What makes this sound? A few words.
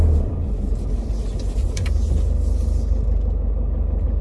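car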